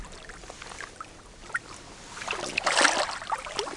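Water splashing and sloshing in the shallows, starting a little over two seconds in and louder near the end, after a quiet stretch with a few faint ticks.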